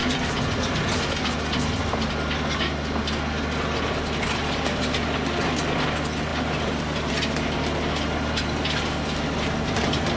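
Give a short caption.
Kubota BX compact tractor's three-cylinder diesel engine running steadily at an even speed, with constant rattling and clatter over it.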